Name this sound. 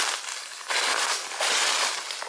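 footsteps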